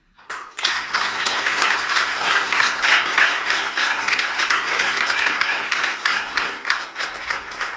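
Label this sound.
applause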